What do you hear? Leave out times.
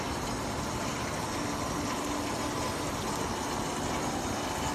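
A five-screw, 2000 mm stretch film extrusion line running at high speed, making a steady, loud machine noise with a few faint steady tones, from its motors and the film winder.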